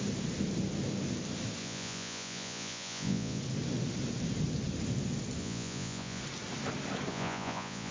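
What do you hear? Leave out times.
Heavy rain falling steadily with two rolls of thunder.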